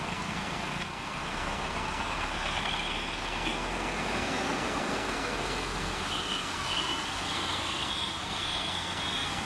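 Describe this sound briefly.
Slow traffic on a waterlogged city road: a steady wash of engines and tyres through standing water, with short horn toots several times.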